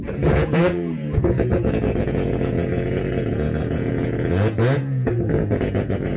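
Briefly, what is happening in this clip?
A modified drag car's engine revved hard while standing still: the note drops away.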